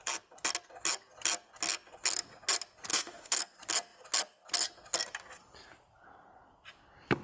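Hand ratchet clicking with each back-stroke, about two and a half strokes a second, as it turns an Allen bit on a wobble extension to loosen the turbo-to-downpipe V-band clamp bolt; the clicking stops about four and a half seconds in, and a single knock comes near the end.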